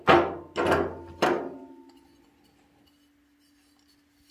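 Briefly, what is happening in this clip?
Scattered light clinks and taps of small metal ignition parts and tools being handled, over a steady low hum.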